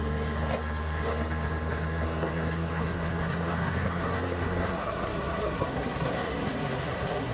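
Scania 164L 580's V8 diesel with open exhaust pipes, heard from inside the cab while the truck drives: a loud, steady, deep engine drone. About four and a half seconds in, the steady note drops away and the sound turns rougher and less even.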